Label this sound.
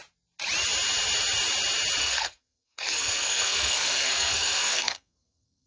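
wire brush drill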